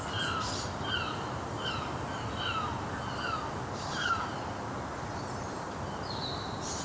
The Poplars
Stand in a corner
in front of a purple-doored garage
Two cars appear
to park along the alley
Herring gulls cry
England, United Kingdom, 17 January 2021